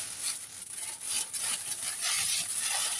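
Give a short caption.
Large sheet of thin tissue paper being peeled slowly off an inked printing plate.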